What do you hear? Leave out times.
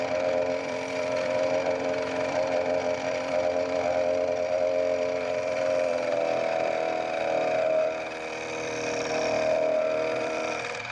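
Milling machine running steadily with a ball nose end mill cutting the metal sight block.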